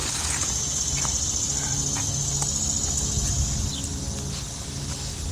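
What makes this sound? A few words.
insects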